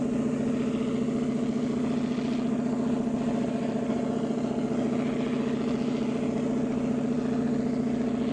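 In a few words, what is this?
diesel locomotive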